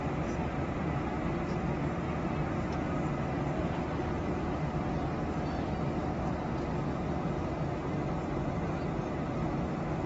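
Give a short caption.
Steady cabin noise of a jet airliner in cruise: an even rumble of the engines and rushing air, heaviest in the low end.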